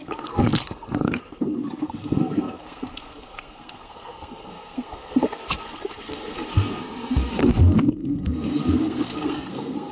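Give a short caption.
Swimming-pool water heard through a submerged camera: muffled, gurgling water noise as swimmers race underwater. Several dull knocks come through.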